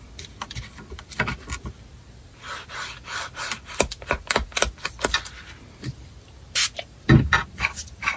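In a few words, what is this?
paper rubbing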